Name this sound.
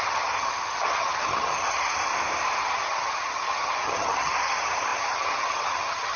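hiss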